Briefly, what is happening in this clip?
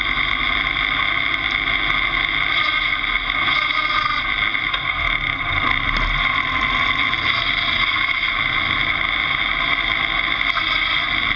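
Timberjack 201 log skidder's engine running steadily under load while it tows a dead Caterpillar D2 crawler.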